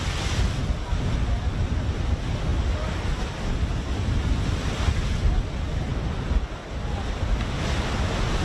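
Wind buffeting the microphone at sea, a heavy steady rumble over the rushing of waves. The rushing swells up louder a few times.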